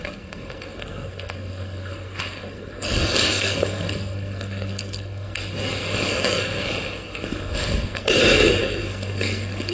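Footsteps and gear rustling as a player moves over a concrete floor strewn with debris, with one sharp crack about seven and a half seconds in, the loudest sound.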